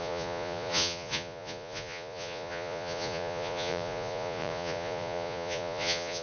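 A handful of sharp clicks and knocks, loudest about half a second in, as a long-handled wire spider strainer and crab shells hit a large aluminium stockpot, over the steady noise of the pot at a boil.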